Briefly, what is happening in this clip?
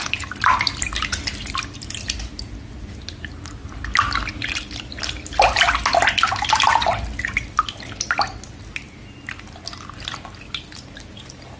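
Hands swishing and squeezing a wet paper tissue in a shallow basin of water: irregular splashes and drips.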